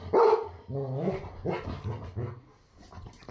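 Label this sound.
dog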